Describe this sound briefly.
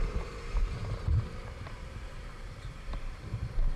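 Kymco 125 cc scooter ridden in traffic: its engine runs under a heavy low rumble of wind and road noise.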